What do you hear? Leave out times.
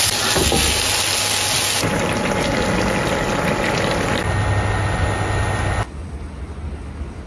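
A pot of stew boiling hard on the stove.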